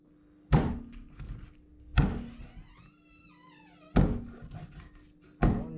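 Heavy blade chopping down onto a wooden block: four hard strikes about a second and a half apart.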